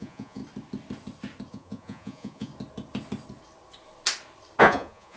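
Curry powder shaken from a spice shaker over a burger: a quick, even rattle of about six or seven shakes a second that stops about three and a half seconds in. Two louder knocks follow, the second the loudest.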